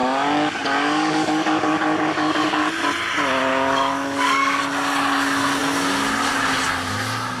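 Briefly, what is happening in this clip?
Drift cars' engines revving up and down again and again through long slides, over tyre noise and skidding on a wet track.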